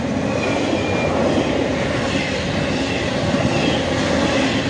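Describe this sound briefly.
Double-stack intermodal well cars rolling past: a steady rumble of steel wheels on rail with rhythmic clicking as the wheels cross rail joints, the loudness dipping briefly now and then between passing cars.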